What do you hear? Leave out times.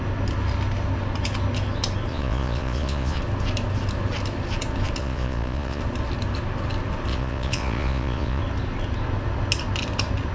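Scattered small metal clicks and taps of hand tools and tiny parts as pistons and clips are fitted onto RC shock shafts held in shock-shaft pliers, over a steady low hum.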